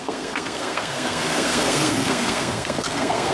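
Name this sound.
amplifier casing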